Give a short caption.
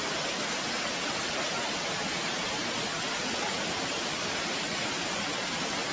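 Waterfall's falling water making a loud, steady, unchanging rush.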